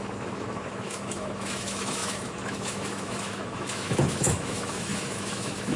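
Pot of candied yams in butter and sugar cooking quietly on a stovetop, a faint steady bubbling over a low hum. A short clatter from the pot comes a little after three and a half seconds in, and a smaller one near the end.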